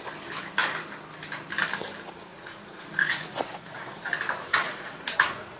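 Young Indian ringneck parakeets pecking at a plastic feed bowl and the wire cage: irregular sharp clicks and taps from their beaks, with a few short chirps in between.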